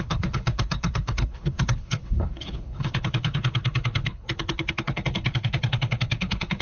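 A hammer tapping fast on a broken scraper blade driven under an aquarium's top trim: a quick, even run of metal-on-metal taps about ten a second, with a couple of short breaks.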